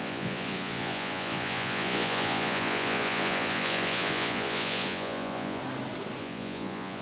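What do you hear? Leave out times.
Thousands of plastic dominoes toppling in chains, a continuous dense clattering rush.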